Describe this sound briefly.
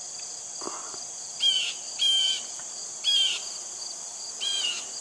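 A steady, high-pitched late-summer insect chorus.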